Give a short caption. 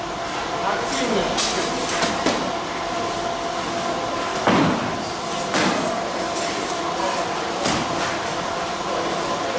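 Padded foam swords striking shields and padded armour in a full-contact bout.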